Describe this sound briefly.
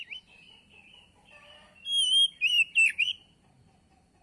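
Oriental magpie-robin singing.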